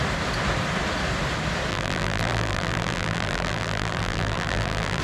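Steady rain, an even hiss that never lets up.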